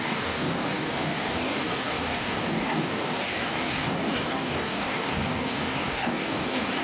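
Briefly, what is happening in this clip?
Gabion hexagonal wire mesh weaving machine running: a loud, steady metallic clatter with an even rhythm.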